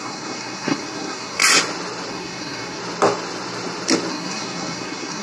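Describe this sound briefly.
A steel spoon clinking and scraping against a plastic food container and a plate as rice is served out and stirred.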